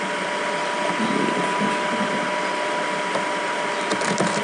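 Steady background hiss with a thin steady whine, and a few light computer-mouse clicks about four seconds in.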